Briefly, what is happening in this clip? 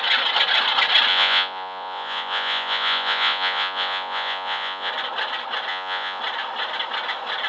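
Sound decoder in a model Class 47 diesel locomotive playing the Sulzer engine through a small double speaker, with the locomotive standing still: a quieter steady hum.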